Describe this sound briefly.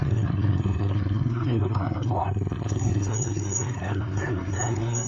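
Several people talking at a busy market stall, their voices coming and going over a steady low rumble.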